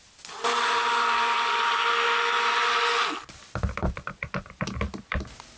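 Small handheld electric mixer whirring in soap batter for about three seconds, then cutting off; a run of clicks and knocks follows as the utensil taps and clinks against the glass cup.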